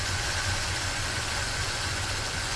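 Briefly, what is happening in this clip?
A 1977 Chevy C10 engine with a lumpy cam idling.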